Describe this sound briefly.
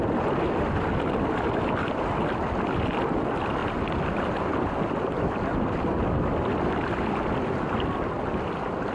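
Water rushing along the hull of a Reynolds 21 sailing catamaran under way.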